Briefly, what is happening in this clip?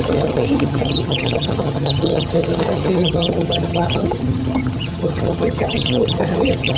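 A brood of ducklings peeping.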